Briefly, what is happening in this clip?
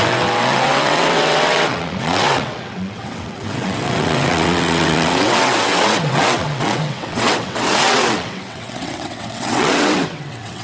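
Monster truck big-block V8 engines revving hard, the pitch climbing and falling with each stab of throttle as the trucks jump and spin.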